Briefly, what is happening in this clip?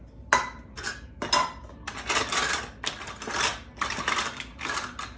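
An irregular string of short clinks and rattles from measuring spoons and seasoning containers as salt and pepper are measured out.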